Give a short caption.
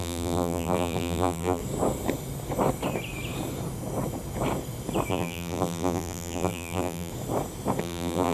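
Gas brazing torch hissing as it heats a cast iron part.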